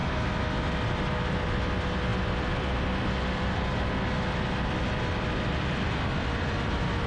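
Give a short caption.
Yamaha FZ-10 crossplane inline-four engine running at a steady cruise over a constant rush of wind noise. Its pitch drifts gently up and down as the throttle changes, with no sharp revs.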